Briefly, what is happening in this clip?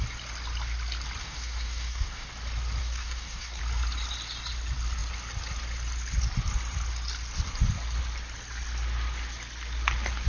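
Water trickling in a small spring-fed stream: a faint, steady trickle, with an uneven low rumble beneath it.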